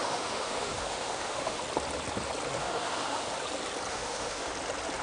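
A stream running steadily as a continuous rush of water, with a faint click about two seconds in.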